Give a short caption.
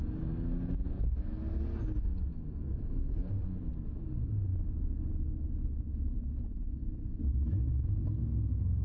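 Nissan RB25DET turbocharged straight-six with a custom exhaust and HKS muffler, heard from inside the cabin, pulling hard through the gears: the engine note climbs in pitch several times and drops at each upshift. A faint turbo whistle rises with the revs, and each lift for a shift brings a short blow-off valve release.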